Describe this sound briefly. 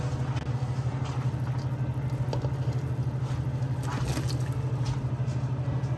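Pot of broth with chicken feet at a rolling boil, bubbling over a steady low hum.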